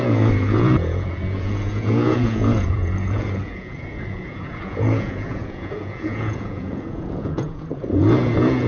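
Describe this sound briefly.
Motor vehicle engines revving up and down at an off-road event.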